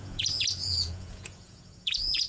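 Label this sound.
bird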